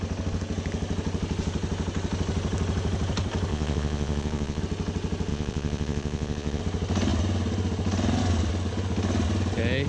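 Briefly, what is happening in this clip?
Freshly rebuilt Yamaha Raptor 350 ATV's single-cylinder four-stroke engine running at a steady idle, on its first run since a complete rebuild.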